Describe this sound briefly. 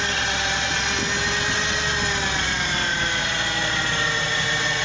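Supercharged Ford SVT Lightning V8 being revved again and again, its pitch climbing and falling. A high whine rises and falls with the revs.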